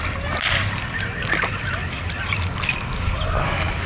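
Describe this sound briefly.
Farmyard fowl calling faintly now and then over a low steady rumble.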